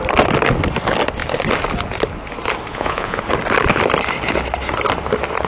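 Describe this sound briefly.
Clear plastic bag crinkling and crackling in the hands as a part is worked out of its packaging, with irregular sharp crackles throughout.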